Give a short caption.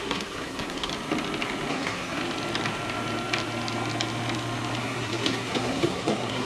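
Model steam locomotive and its wagons running slowly along model railway track: a small electric motor whirring with a steady low hum, and many light clicks and rattles of the wheels over the rail joints and points.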